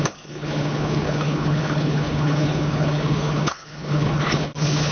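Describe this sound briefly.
Steady mechanical hum with hiss, broken by several short gaps.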